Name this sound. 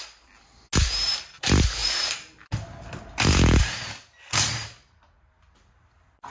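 power tool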